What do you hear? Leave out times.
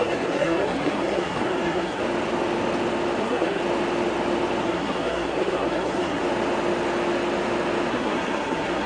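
Seibu 20000 series electric train running at a steady speed, heard from the driver's cab: an even rumble of wheels on the track with a constant hum underneath.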